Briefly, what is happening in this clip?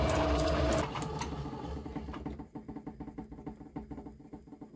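Small vintage Lorch metal lathe running, its spindle turning a twist drill into a brass blank.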